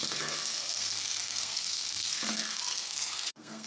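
Ghee sizzling and crackling under a stuffed egg paratha frying on a tawa over a low flame. The sizzle drops off sharply about three and a half seconds in.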